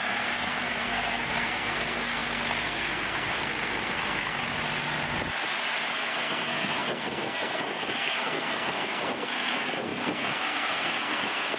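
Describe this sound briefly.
Ford 7610 tractor's four-cylinder turbo diesel engine running steadily at idle.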